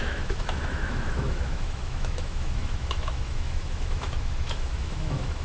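Scattered computer keyboard and mouse clicks, about one or two a second, with a louder pair near the end, over a low steady background hum.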